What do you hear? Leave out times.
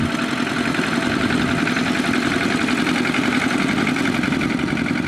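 Several single-cylinder diesel two-wheel tractors running steadily under load as they pull trailers of rice sacks, a fast even engine chug.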